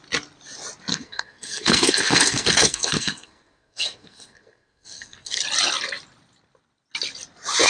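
Rustling, crunching handling noise in irregular bursts, the loudest lasting about a second and a half from about one and a half seconds in, with shorter bursts later.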